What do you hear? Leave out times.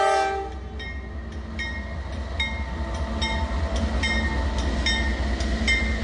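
Diesel locomotive air horn on a Norfolk Southern freight train sounding a series of blasts: a short one, a long one.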